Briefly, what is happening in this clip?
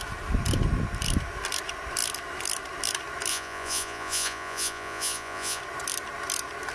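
Ratchet wrench with an 11 mm socket backing out a rusted cast-iron exhaust manifold stud.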